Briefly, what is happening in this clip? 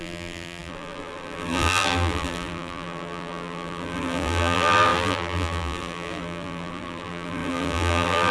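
1992 Mazda Miata's 1.6-litre four-cylinder idling through its catless aftermarket exhaust and blipped several times.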